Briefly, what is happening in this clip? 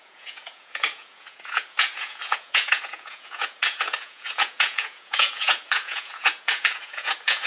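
A deck of tarot cards being shuffled by hand: a long run of quick, irregular card slaps and riffles.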